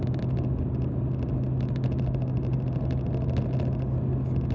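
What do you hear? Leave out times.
Steady road noise of a moving car heard from inside the cabin: a constant low drone of engine and tyres.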